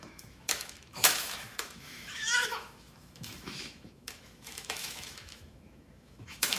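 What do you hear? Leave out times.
A series of short, sharp sneezes.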